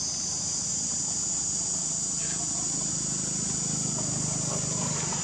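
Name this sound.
insects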